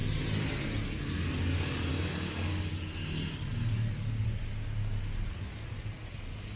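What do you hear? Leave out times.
Road traffic on a rain-wet street.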